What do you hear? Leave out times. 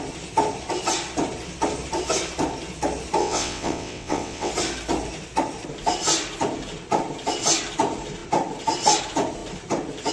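Large vintage Dutch diesel engines running slowly, a steady, even beat of knocks from their firing strokes and valve gear.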